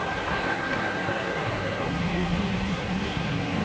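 Small cabin fans running with a steady airy whir and a thin high tone. About two seconds in, the thin tone fades and a steady low hum takes over.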